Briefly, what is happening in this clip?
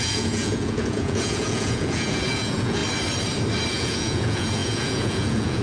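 Double-stack intermodal freight cars roll steadily past with a continuous rumble of wheels on rail and occasional clanks.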